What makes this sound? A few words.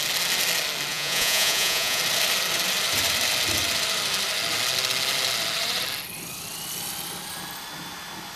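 hammer drill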